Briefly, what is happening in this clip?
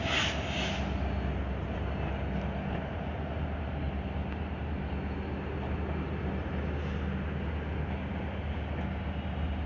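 EMD GT42ACL diesel-electric locomotive pulling away with a passenger train.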